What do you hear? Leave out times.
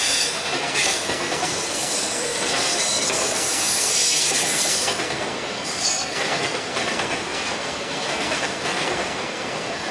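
Freight train of Union Pacific autorack cars rolling steadily past, steel wheels rumbling and clattering over the rail joints, with thin high-pitched wheel squeal coming and going several times.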